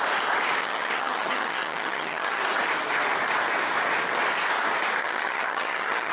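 Small seated audience applauding, a steady patter of many hands clapping.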